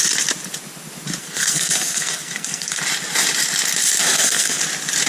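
Crumpled aluminium foil wrapping crinkling and crackling as hands pull it open, an uneven run of crackles with a brief lull near the end.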